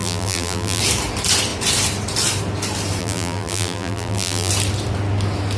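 Hissing rustles from a plastic piping bag being squeezed as whipped cream is piped onto a cake, in short runs over a steady low hum.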